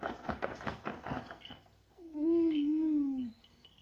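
Rapid plastic tapping and rattling from a baby's activity-jumper tray and toys. About two seconds in, a single drawn-out wavering vocal sound lasts about a second and falls in pitch at the end. It is the loudest thing heard.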